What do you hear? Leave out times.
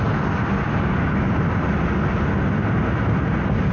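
Steady road noise of a car driving at freeway speed: tyres and engine making an even, low rumble that does not change.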